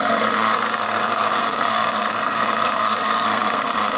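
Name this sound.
nitro RC engine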